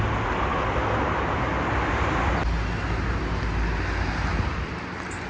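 Steady city traffic noise: an even hiss of passing vehicles over a low rumble. The background changes abruptly about halfway through.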